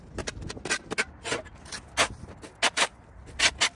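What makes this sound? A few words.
hand tool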